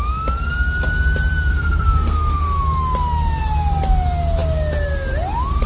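Police car siren wailing: one slow cycle that rises, falls slowly for about four seconds, then climbs quickly back up near the end, over a steady low hum.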